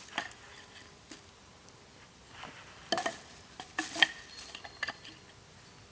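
Dry wooden sticks knocking and clattering against each other as firewood is gathered and handled, in scattered sharp knocks, the loudest cluster about two and a half to four seconds in.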